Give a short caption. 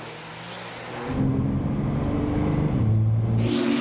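Turbo-diesel pickup trucks accelerating hard at full throttle down a quarter-mile drag strip, engine pitch climbing and dropping through the gear changes.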